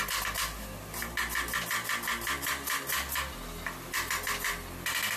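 Chef's knife finely chopping an onion on a wooden cutting board: quick runs of sharp taps, about six a second, broken by short pauses.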